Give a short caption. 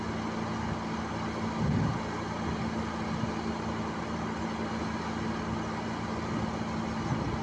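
Diesel engines of heavy earthmoving machines, a hydraulic excavator and bulldozers, running with a steady low drone. A few brief knocks stand out.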